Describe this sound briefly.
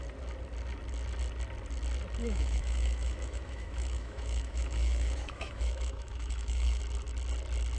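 Wind buffeting the microphone of a bike-mounted action camera while riding along a paved road: a steady low rumble that swells and fades, over a hiss of rolling tyres and air.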